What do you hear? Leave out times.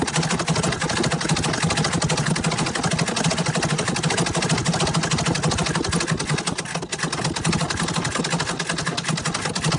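Antique treadle sewing machine running steadily, a fast unbroken stream of needle strokes as it stitches embroidery fill.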